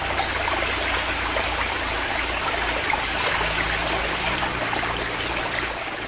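Shallow forest stream flowing and trickling steadily, a continuous rush of water that drops a little in level near the end.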